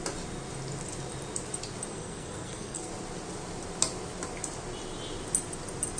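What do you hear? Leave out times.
Chhena patties deep-frying in oil in an iron kadai, a steady sizzle.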